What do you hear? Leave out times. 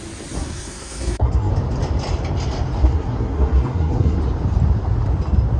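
Wind rushing over a handheld phone microphone during an outdoor run.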